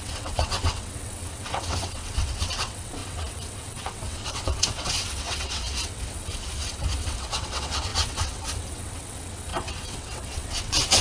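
Paintbrush scrubbing acrylic paint across a board: faint, irregular scratching and rubbing strokes with a few sharper ticks, the loudest cluster near the end, over a low steady rumble.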